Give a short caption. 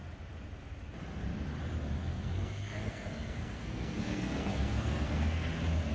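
City street traffic.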